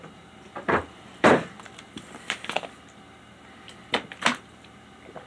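Plastic drink bottle handled and drunk from: several separate sharp crackles and clicks, the loudest about a second in.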